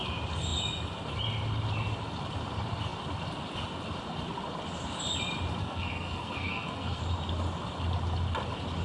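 Low rumble of road traffic, with a songbird singing two short phrases of slurred, falling whistles and a single sharp click near the end.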